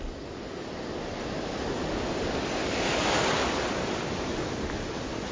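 Ocean waves washing, a steady rush that swells to a peak about halfway through and then eases.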